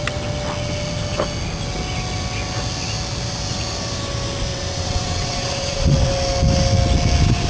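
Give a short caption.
Carl Goldberg Husky 400, an electric RC park-flyer plane, flying with a steady motor-and-propeller whine whose pitch wavers slowly as it moves about the sky.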